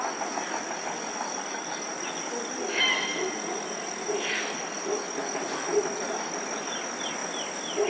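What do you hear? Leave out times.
A faint, steady, high-pitched insect trill, like a cricket, over quiet background noise.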